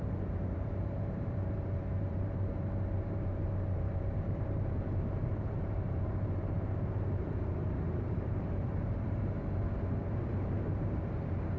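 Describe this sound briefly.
Steady road and engine noise inside a car cruising at highway speed, with a constant low hum under the tyre rush.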